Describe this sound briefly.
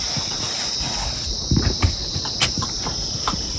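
Steady high chirring of crickets, with a few soft taps and rubs as wet clay is smeared by hand onto a mud wall.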